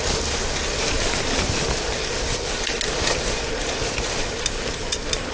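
Wind on the microphone and road rumble from a moving bicycle, with a sharp double click about two and a half seconds in and a few fainter clicks near the end.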